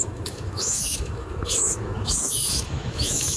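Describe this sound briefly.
Black-throated sparrows giving short, high chip notes, a dozen or so scattered unevenly, over a low rumble.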